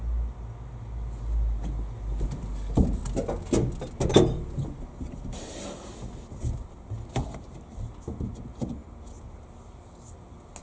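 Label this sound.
truck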